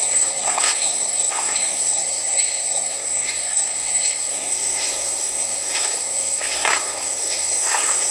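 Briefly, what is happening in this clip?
Steady high-pitched drone of forest insects, with a few short splashes and scuffs of bare feet wading through a shallow, rocky stream.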